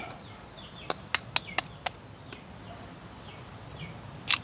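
A knife tapping a chicken egg's shell to crack it: five sharp taps about a quarter second apart, then a louder, longer crack near the end.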